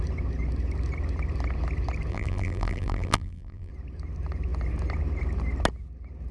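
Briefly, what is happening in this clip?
Fishing boat's engine running with a steady low rumble.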